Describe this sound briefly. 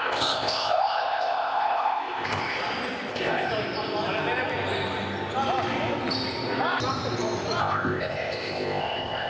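Basketball game sound in a gym: the ball bouncing on the hardwood and players calling out, echoing in the hall.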